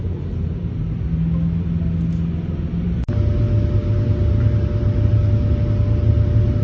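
Pro Stock drag-racing V8 on an engine dyno, idling between pulls with a steady low rumble. There is a brief dropout about halfway through, after which the rumble carries on with a faint steady tone above it.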